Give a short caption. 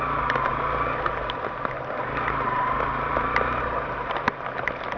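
An off-road vehicle's engine working hard, its note swelling and easing in several surges. Many sharp clicks and cracks run through it.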